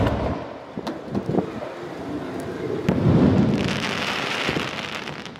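5-inch aerial shell fired from a mortar pipe: a sharp crack and rushing lift as it leaves the tube, then the shell bursts with a bang about three seconds in, followed by a fizzing crackle of the falling stars.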